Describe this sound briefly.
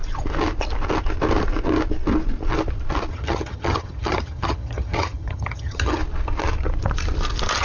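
Thin sheets of ice being bitten and chewed close to the microphone.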